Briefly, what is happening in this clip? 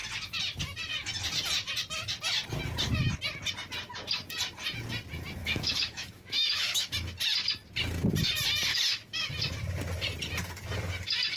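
A flock of small caged finches, zebra finches among them, chirping and calling without pause in a dense chatter, with a few low thumps scattered through it.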